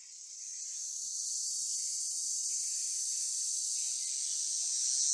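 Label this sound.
insect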